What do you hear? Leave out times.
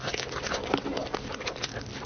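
Close-miked eating sounds: wet chewing and mouth clicks as chole bhature is eaten by hand, with the soft fried bhatura bread torn apart and foil-lined plates crinkling now and then. The sounds are irregular, short and fairly constant throughout.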